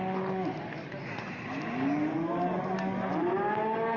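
Cattle mooing, several long drawn-out moos one after another and overlapping, rising and falling in pitch.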